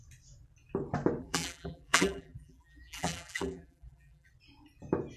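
Metal spatula scraping against a wok while stir-frying mung bean sprouts and sweet potato: a series of irregular scrapes and clinks, the loudest a little after two seconds in.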